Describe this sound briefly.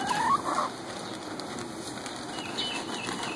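Backyard hens clucking.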